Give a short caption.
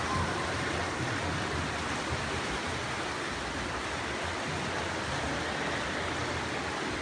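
Splashing of many children swimming laps in a pool at once, merging into a steady wash of water noise.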